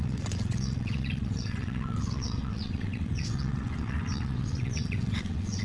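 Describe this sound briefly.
Small birds chirping over and over, short high calls with a few lower whistles, over a steady low background rumble.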